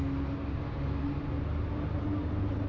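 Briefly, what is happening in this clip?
Street traffic on a busy road: a motor vehicle engine running close by with a steady low hum, under the general noise of the street and passers-by's voices.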